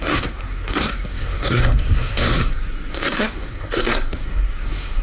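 Mouth sounds of a person tasting red wine: a sip, then a string of about seven short slurps as the wine is worked around the mouth.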